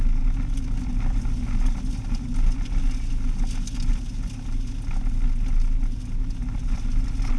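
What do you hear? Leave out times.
Car engine and tyre noise on a dirt road, heard from inside the cabin.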